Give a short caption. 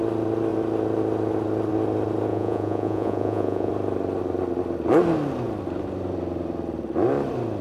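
Yamaha FZ6's inline-four engine under way.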